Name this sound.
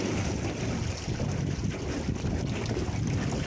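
wind noise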